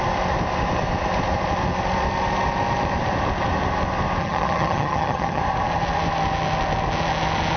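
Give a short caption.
Kawasaki Zephyr's air-cooled inline-four engine running under way, heard from low on the front fork through steady wind and road rush.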